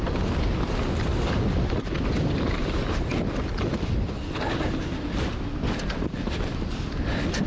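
Skis sliding fast over firm snow with a continuous scraping hiss, rattling and knocking over small bumps, and wind buffeting the camera microphone.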